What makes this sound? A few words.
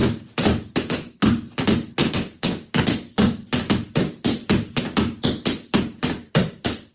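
tap shoes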